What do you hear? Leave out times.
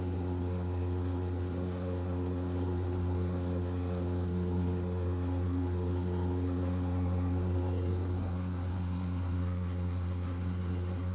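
Glasair I RG light aircraft's piston engine and propeller running at takeoff and climb power, a steady low drone heard inside the cockpit.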